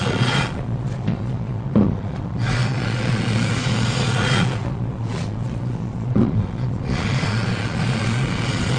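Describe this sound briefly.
Veritas low-angle jack plane taking full shavings off a board edge.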